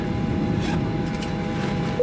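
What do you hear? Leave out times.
Cabin noise of a Boeing 737-800 taxiing onto the gate: a steady hum and low rumble with two steady whining tones.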